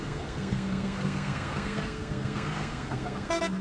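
Hino 1J bus engine droning steadily, heard inside the cabin over road and rain noise while driving through heavy rain. A short horn toot sounds about three and a half seconds in.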